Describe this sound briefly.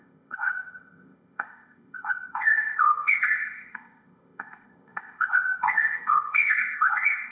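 Straw-headed bulbul singing.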